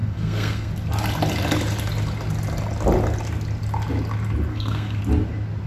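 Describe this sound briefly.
Wet grated coconut squeezed and kneaded by hand in a steel bowl of water, liquid squelching and dripping back into the bowl as the coconut milk is pressed out. Irregular surges.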